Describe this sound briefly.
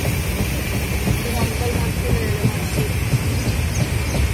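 Steady low rumble of a moving vehicle, heard from on board, with faint voices in the background.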